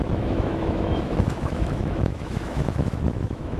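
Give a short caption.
Wind buffeting the microphone over the wash of water and the low rumble of a harbour tugboat under way.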